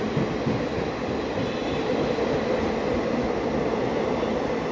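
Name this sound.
train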